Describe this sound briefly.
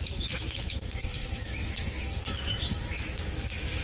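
Whole spices (dried red chillies, bay leaves and cumin seeds) crackling in hot oil, a run of irregular sharp pops and clicks.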